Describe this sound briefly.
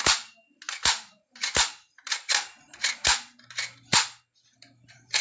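Plastic toy air gun being worked and fired over and over.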